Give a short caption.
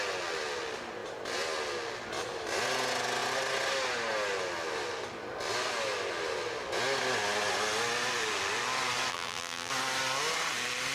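Hillclimb motorcycle's engine revving hard under full load up a steep dirt hill, its pitch rising and falling over and over, with a few brief dips in level.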